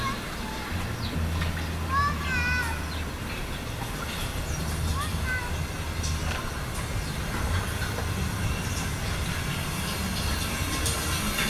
Jetzt Kunst No3, Männerbad
Jetzt Kunst No.3, Kunsttriennale für Kunstprojekte. Nachsaison im berühmten Marzilibad. Projekt maboart; abtröchne oder hier trocken, Wort- und Klangcollage
Bern, Schweiz